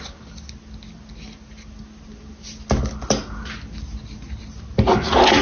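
Fingers handling and rubbing two metal watch deployant clasps: two short bouts of faint scraping and light clicks, about three seconds in and again about five seconds in, after a near-silent start.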